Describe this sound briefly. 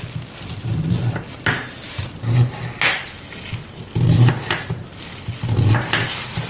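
Kitchen knife cutting through a beetroot on a bamboo cutting board.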